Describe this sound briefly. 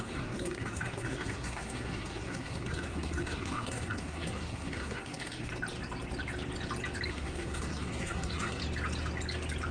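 Water dripping and trickling steadily in a turtle tank: a quiet patter of small drops over a faint steady hum.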